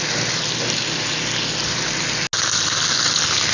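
Thin beef steaks sizzling in hot oil in a frying pan, a steady crackling hiss. It cuts out for an instant about two and a half seconds in and comes back louder and brighter.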